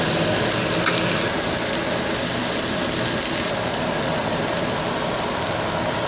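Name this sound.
sizzling meat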